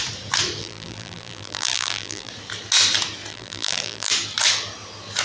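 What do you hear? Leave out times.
Plastic 3x3 Rubik's cube being turned by hand.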